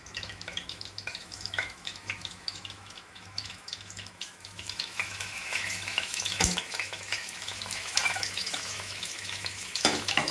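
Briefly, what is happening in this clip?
Stuffed eggplants shallow-frying in oil in a non-stick pot.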